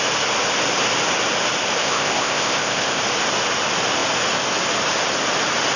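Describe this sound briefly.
Mountain waterfall cascading down steep rock: a steady rush of falling water.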